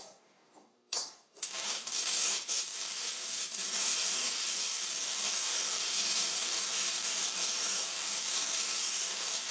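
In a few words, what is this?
welder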